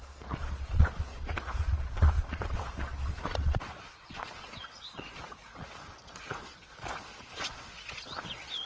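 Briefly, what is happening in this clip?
Hiking footsteps on a dry dirt and rocky trail, an uneven run of soft crunches and scuffs.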